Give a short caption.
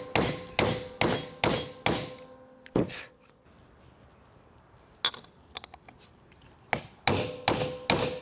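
Hammer striking a bearing driver to drive a new carrier bearing onto a Nissan M226 differential carrier. There are two runs of about eight quick metallic blows, each ringing briefly.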